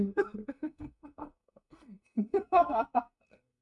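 A man laughing in short, broken bursts, some breathy and some voiced, with a louder stretch of laughter a little past halfway.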